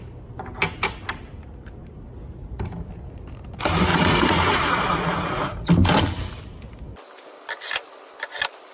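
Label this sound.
cordless drill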